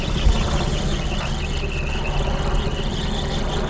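Wind buffeting the camera microphone with a fluttering low rumble, and a faint steady high whine underneath.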